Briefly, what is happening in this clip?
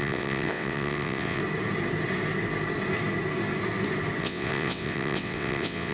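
Repeated hand-hammer blows on hot metal on a steel anvil, coming in quick irregular runs, with a steady ringing behind them.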